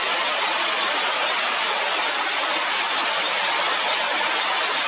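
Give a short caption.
Forest rain falling steadily: a continuous, even hiss with no breaks.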